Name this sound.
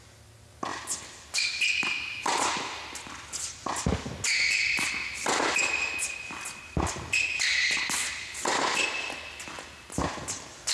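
tennis racket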